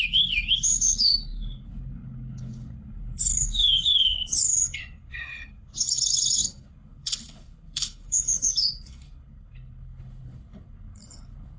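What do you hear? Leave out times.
Hill blue flycatcher (Cyornis whitei) singing: varied phrases of high whistles, chirps and fast trills, in several bouts with short pauses between them.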